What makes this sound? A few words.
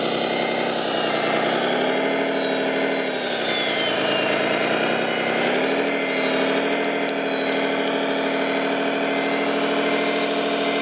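RC bulldozer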